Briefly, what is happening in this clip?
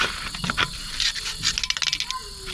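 Steady night-time chorus of crickets chirring. Over it come close, irregular handling sounds: plastic bottles knocking, crinkling and scraping against an aluminium basin.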